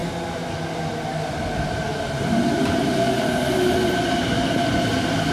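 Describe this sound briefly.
Electric commuter train pulling into the platform alongside and slowing to a stop.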